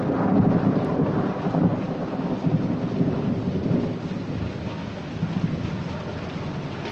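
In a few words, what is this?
thunderstorm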